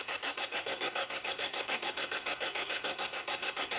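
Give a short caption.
Spirit box (ghost box) sweeping through radio stations: a fast, even rasping pulse of chopped radio static.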